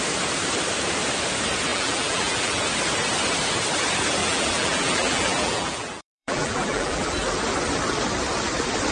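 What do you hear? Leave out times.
Floodwater rushing through an underground car park, a steady, even rush of water.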